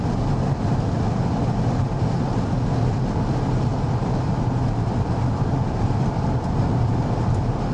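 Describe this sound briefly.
Steady road and engine noise of a moving car, heard from inside its cabin: a low, even rumble throughout.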